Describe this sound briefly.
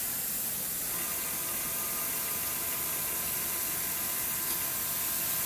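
Pneumatic automatic bottom hemmer on a Pegasus industrial sewing machine in operation.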